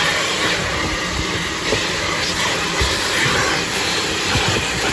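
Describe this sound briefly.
A vacuum cleaner running steadily, its hose and crevice nozzle sucking at a car's footwell carpet.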